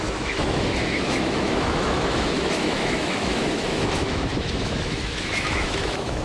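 Ocean surf breaking and washing up a sandy beach, mixed with heavy wind buffeting on the microphone.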